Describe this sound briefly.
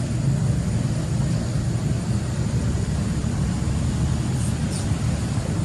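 Steady low rumble of outdoor background noise.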